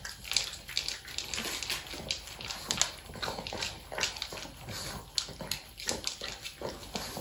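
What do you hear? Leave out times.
A pug eating from a bowl on the floor: faint, irregular clicks and crunches of the food and the bowl.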